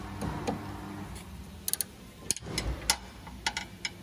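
Sharp, irregular metallic clicks, about eight of them in the second half, from an 18 mm ratchet spanner as it is fitted and worked on a car's front drop-link nut.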